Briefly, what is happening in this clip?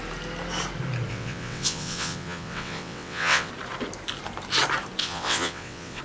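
Close-up mouth sounds of a man eating rice and pork cutlet.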